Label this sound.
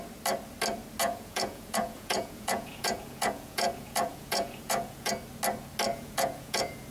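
clock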